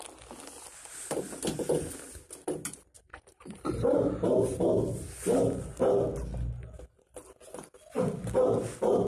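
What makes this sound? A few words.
dog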